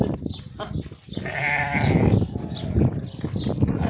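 A Sardi sheep bleating: one wavering bleat about one and a half seconds in, amid scuffling and knocking sounds.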